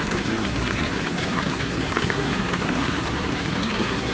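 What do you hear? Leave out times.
Small unfrozen forest stream trickling and gurgling steadily over stones and past ice at its edges.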